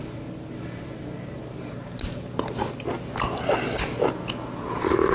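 Wet chewing, smacking and biting sounds of a man eating raw stone sea squirt, starting about two seconds in with one loud sharp click and followed by a string of softer clicks.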